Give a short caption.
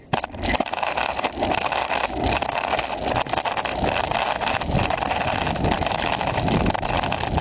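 Longboard wheels rolling over pavement close to the camera mounted on the board.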